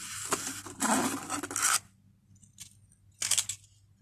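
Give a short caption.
Close-miked crunching and chewing of Pringles potato crisps: many short sharp crackles.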